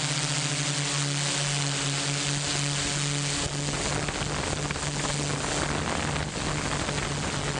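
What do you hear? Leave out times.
An HMF U580 quadcopter's Gartt 3508 brushless motors and propellers hum steadily, as heard through its onboard camera.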